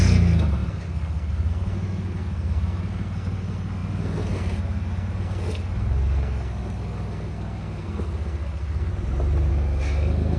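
A 4x4's engine running at crawling speed on a rocky trail, rising and falling with the throttle, with a few short knocks.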